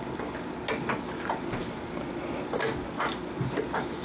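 A handful of short, sharp metal clicks and clinks from an adjustable wrench on a 9/16-18 hand tap as it is refitted and turned, the loudest two close together about three seconds in.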